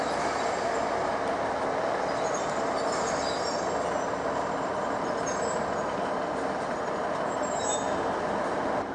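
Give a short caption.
A train running at a station.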